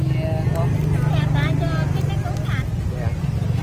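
A motor running steadily close by with a low, even hum, the loudest sound here, while people talk over it.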